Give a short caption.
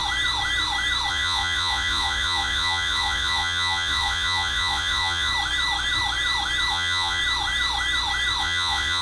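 Several NOAA weather alert radios (12-991, 12-996 and WX-150) sounding their alarms together.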